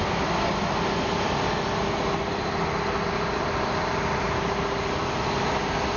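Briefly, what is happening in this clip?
Diesel railcar of the Aso Boy limited express (KiHa 183 series) running as it rolls slowly past at close range: a steady engine drone with a held hum in it.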